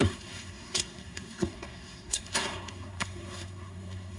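A series of sharp knocks, about five in the first three seconds and irregularly spaced, the first the loudest, over a faint low steady hum.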